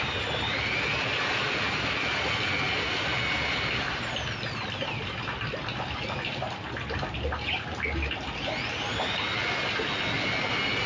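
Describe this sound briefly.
Corded electric hand drill running.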